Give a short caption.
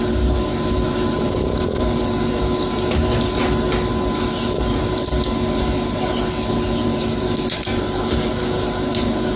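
Light clicks and taps from handling a small circuit board and a soldering iron during desoldering work, scattered through.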